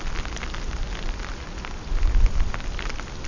path of seasons, Piramida, Maribor - dry leaves, umbrella, soft rain, wind
Maribor, Slovenia